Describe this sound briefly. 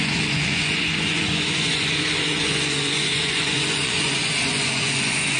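Unlimited super stock pulling tractor's turbocharged engine running flat out under load down the pull track, a steady engine note with a high turbo whine.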